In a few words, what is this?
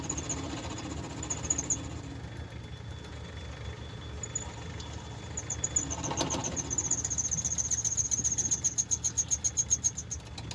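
lathe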